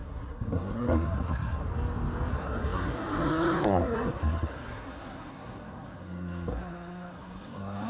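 2023 Audi RS5 Competition Plus's twin-turbo V6 exhaust under acceleration: the engine note climbs for about three seconds, then drops sharply about four seconds in, as at an upshift. It runs steadier for a few seconds and climbs again near the end, with a few sharp exhaust cracks along the way.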